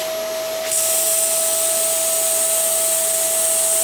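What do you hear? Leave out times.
Vacuum cleaner motor starting up, its whine rising to a steady pitch as it sucks the air out of a plastic vacuum storage bag.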